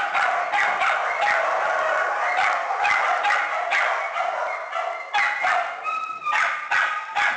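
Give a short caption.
A group of small dogs and puppies whining, yipping and barking over one another as they jump up at a person. Their high-pitched calls overlap into an unbroken chorus.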